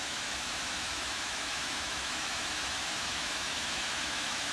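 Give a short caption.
NSW C38 class steam locomotive 3801 venting steam from its cylinder drain cocks: a loud, steady hiss.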